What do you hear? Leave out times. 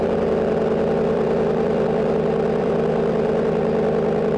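GM 6.6 L L8T gas V8 with a GM Borla cat-back exhaust idling steadily after a cold start, heard right at the exhaust tip.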